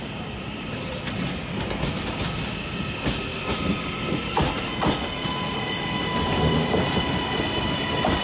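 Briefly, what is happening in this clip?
Northern Class 331 CAF electric multiple unit arriving, growing louder as it draws near, with a steady high whine.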